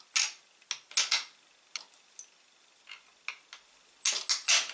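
Small bolts clicking and tapping against a metal tube as they are pushed through its holes: a few separate sharp clicks, then a quick cluster of them near the end.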